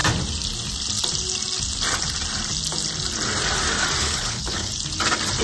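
Steady sizzling hiss from hot baked dishes just out from under the oven broiler, with a few light knocks of the dishes and oven rack.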